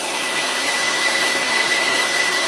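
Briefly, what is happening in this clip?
Handheld hair dryer switched on and running, blowing across wet acrylic pour paint.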